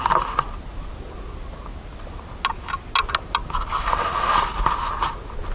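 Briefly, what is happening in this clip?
Footsteps crunching through dry leaf litter: irregular sharp crackles and snaps in two clusters, with rustling scrapes in between.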